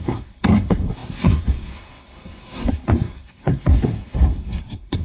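Irregular knocks and thuds of things being handled, shifted and set down, about a dozen over a few seconds with short quiet gaps between.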